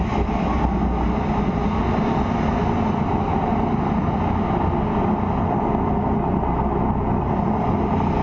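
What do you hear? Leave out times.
A T-72 tank's V12 diesel engine running steadily and loudly, heard from a camera on the tank's turret.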